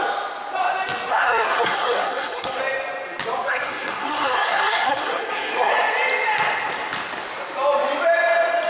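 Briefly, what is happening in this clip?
Basketball game in a gym: voices of players and spectators calling out, with a ball bouncing on the court floor.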